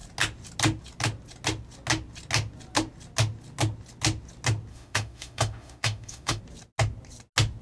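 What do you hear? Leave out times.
A stack of Optic football trading cards being flipped through by hand, one card at a time, each card giving a sharp snap.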